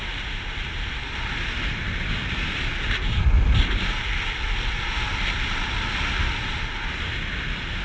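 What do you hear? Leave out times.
Wind rushing over an action camera's microphone during paraglider flight.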